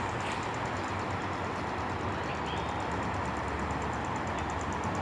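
Steady outdoor background noise with a couple of faint short chirps; the peacock is not calling.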